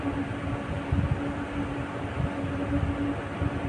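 A steady background hum with one constant tone under an even noise, with soft irregular handling knocks and rustles as wire leads are twisted onto a ceiling-fan stator's coil terminals.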